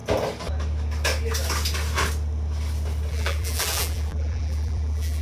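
Kitchen stove-top cooking sounds. A steady low hum switches on about a second in and carries on, and several short bursts of sizzling or rustling noise come over the first four seconds.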